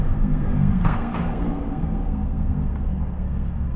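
Inside a moving bus: steady low engine and road rumble with a droning engine note, and a brief clatter about a second in.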